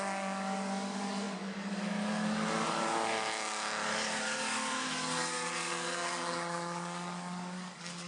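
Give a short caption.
Racing car engines going past one after another, their pitch dropping and climbing again and again as the cars brake, downshift and accelerate through the corner.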